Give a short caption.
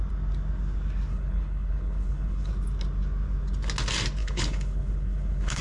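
Close handling noises from working on an opened MacBook Pro 2015.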